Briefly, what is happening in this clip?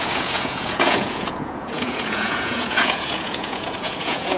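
Parchment-paper parcels crinkling and rustling as they are handled and set on a gas grill, with scattered light clicks and knocks.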